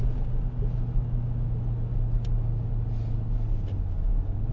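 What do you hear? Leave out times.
Volvo S60R's turbocharged five-cylinder engine, modified with a downpipe, cold air intake and stage one tune, heard from inside the cabin as the car pulls away.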